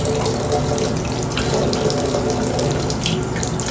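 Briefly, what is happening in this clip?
Bathtub spout running a thin steady stream of water onto the tub floor, with small irregular splashes and clicks as a Rottweiler puppy laps at the falling water.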